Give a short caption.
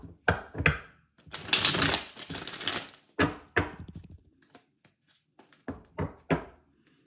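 A tarot deck being shuffled by hand: repeated bursts of cards riffling and clicking against each other, with short pauses between bursts.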